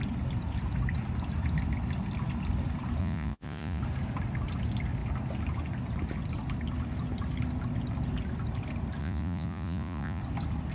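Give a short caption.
Shallow stream rushing and splashing over rocks in a small cascade: a steady churning of water.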